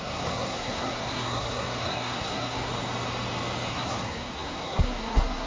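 Handheld Wagner electric heat gun running with a steady fan whir, blowing hot air along a refrigerator door gasket to soften it so it seats and seals. A low hum drops away about four seconds in, and a few low thumps come near the end.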